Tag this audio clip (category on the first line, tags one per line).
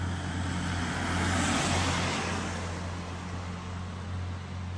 Sound effects > Vehicles
car
field-recording
tampere